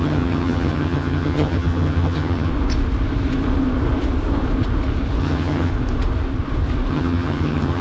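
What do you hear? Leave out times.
Bicycle in motion: wind rumbling on the microphone over the tyres rolling on asphalt, with a steady low hum underneath.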